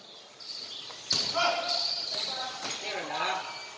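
Basketball game in a reverberant covered court: players and spectators calling out, with a single basketball thud just over a second in.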